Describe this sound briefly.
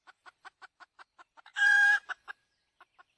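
Red junglefowl hen calling.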